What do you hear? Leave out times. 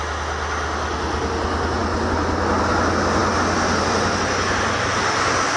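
Class 43 HST power car's MTU V16 diesel engine pulling away under power.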